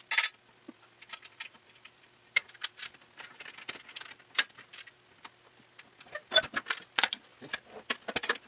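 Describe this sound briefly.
Steel stand legs and loose nuts and bolts of a drum sander stand clinking and knocking as the stand is put together: irregular sharp metal knocks and jangles.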